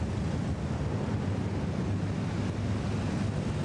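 A large group of cruiser motorcycles riding past, their engines making a steady low rumble, mixed with wind buffeting the microphone.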